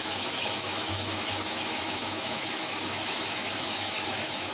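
Water pouring in a steady stream into a kadai of frying spice paste and papaya pieces, splashing into the liquid. A lot of water is going in to make a thin curry broth.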